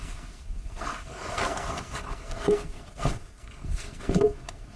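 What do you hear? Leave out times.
Footsteps and rustling on dry pine needles and twigs.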